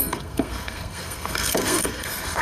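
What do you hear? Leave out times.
Keys and a metal padlock on a lanyard clinking and jingling as they are handled, in scattered clicks and knocks.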